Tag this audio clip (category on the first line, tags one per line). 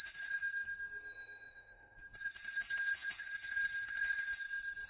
Sound effects > Objects / House appliances
hand
ring
Blue-brand
bell
Blue-Snowball
medium